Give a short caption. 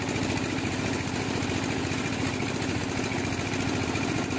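Band sawmill running steadily, its vertical steel blade sawing lengthwise through a log. The machine drone is constant and unbroken.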